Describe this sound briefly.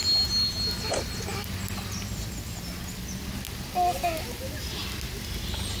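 Outdoor ambience with birds calling.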